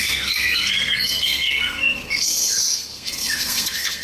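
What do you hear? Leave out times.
White-rumped shama singing: a long, varied run of quick whistled and chattering phrases.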